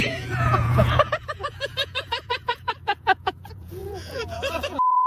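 Men's voices over a steady low engine-like hum, then near the end a short pure single-pitch beep that blanks out all other sound, a censor bleep laid over a word.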